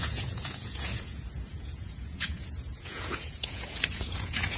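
Steady high-pitched insect drone, with a few faint rustles and ticks of dry leaf litter as hands dig a mushroom out of the ground.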